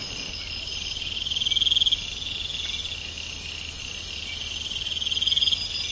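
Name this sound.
cricket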